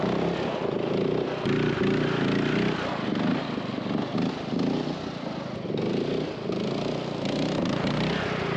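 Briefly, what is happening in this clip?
Riding lawn mower engine running as the mower is driven, its speed set by a pedal on a throttle cable instead of a governor, so the revs rise and fall abruptly.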